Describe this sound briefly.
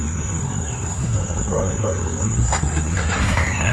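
Evening outdoor ambience: birds give short, sweeping chirps on and off, over a steady high-pitched insect drone.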